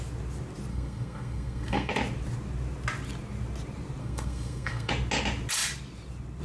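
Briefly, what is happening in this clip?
Rigid strapping tape being pulled off the roll and torn by hand: about six short, sharp rips.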